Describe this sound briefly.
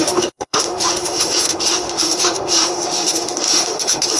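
Flaxseeds dry-roasting in a pan, crackling and popping in many small quick ticks as they heat, with a spatula scraping through them over a steady low hum.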